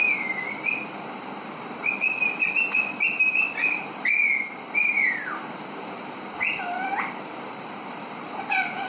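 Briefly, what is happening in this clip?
Five-month-old pet Alexandrine parakeet giving a string of short whistles and calls, many sliding up or down in pitch.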